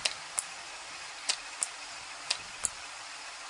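Four pairs of sharp, small clicks, roughly a second apart, the two clicks in each pair about a third of a second apart, over a steady faint hiss.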